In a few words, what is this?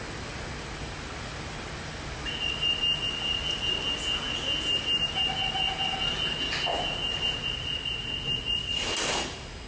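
train doors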